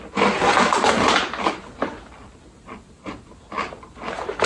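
Mouthful of crunchy Cofresh grill crisps being chewed, a run of irregular crunches that is densest in the first two seconds and then eases. Near the end the crisp packet rustles as a hand goes in for another.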